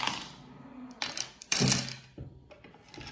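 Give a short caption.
Hand-cranked metal meat grinder crushing M&M's candies: hard candy shells crack and crunch as the crank turns the auger, with candies clattering against the metal in loud bursts.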